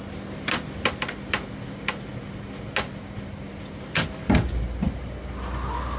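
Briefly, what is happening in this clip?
Model diesel locomotive running through a tunnel toward the layout's front.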